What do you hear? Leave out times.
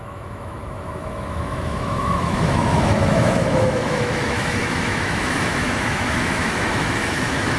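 DB class 101 electric locomotive hauling a passenger train of SBB coaches as it approaches and passes, growing louder.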